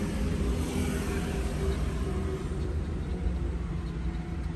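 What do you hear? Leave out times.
Inside the cabin of a 2004 Daewoo Magnus, the engine idles with the air conditioning running: a steady low hum under an even hiss of air.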